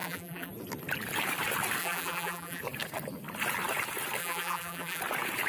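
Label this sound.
water splashing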